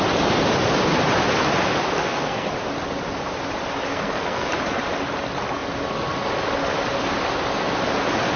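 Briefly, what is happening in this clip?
Sea waves breaking on a sandy beach.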